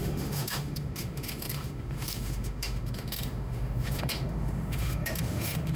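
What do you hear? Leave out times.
Long metal litter tongs scraping and clicking against the concrete sides and floor of a drainage ditch as leaves and litter are picked out, with many irregular sharp clinks.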